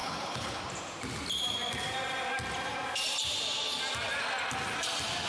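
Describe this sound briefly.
Basketball bouncing on a hardwood gym floor during play, with voices calling out, echoing in a large hall.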